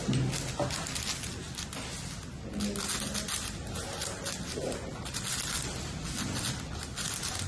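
A 6x6 speed cube being turned rapidly by hand: quick runs of plastic clicking and rattling as its layers turn, coming in bursts with short lulls between them.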